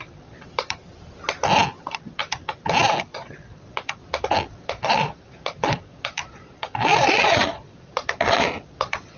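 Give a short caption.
Small toy RC car driven in short spurts: its little electric motor and plastic gears buzz briefly about a dozen times, irregularly, with scattered clicks between.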